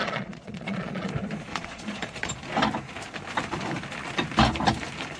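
Hammers being handled on a steel wall rack, their heads and handles knocking and clinking against the metal arms in scattered, irregular knocks.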